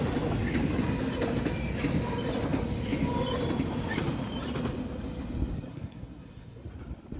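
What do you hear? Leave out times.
Train cars rolling past on the rails with wheel clicking and a steady wheel squeal.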